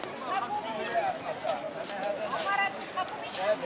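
Indistinct chatter of several passers-by talking at once on a busy pedestrian promenade, with no single voice clear.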